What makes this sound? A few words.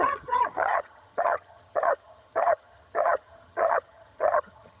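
dog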